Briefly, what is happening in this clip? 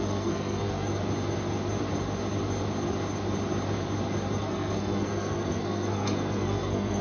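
Bosch front-loading washing machine running on a 40 °C cotton wash, a steady hum with a thin high whine and a few faint clicks.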